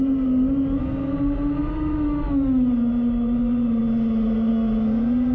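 DJI FPV drone's motors and propellers buzzing in flight, heard close up. The pitch steps up at the start, climbs a little further, drops about two seconds in and rises again near the end as the throttle changes.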